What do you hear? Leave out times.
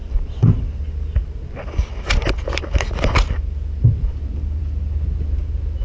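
Scattered clicks and knocks.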